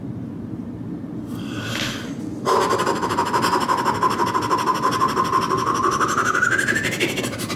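A singer's breath-support exercise: a quick breath in about one and a half seconds in, then a long, steady exhale blown out through pursed lips with a whistly tone. The tone rises slightly and tapers off near the end.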